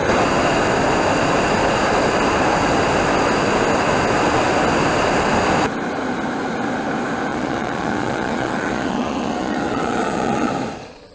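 Steady rushing noise that drops a step in level about five and a half seconds in, then fades away near the end.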